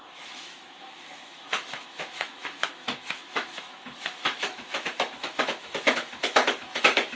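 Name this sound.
clicks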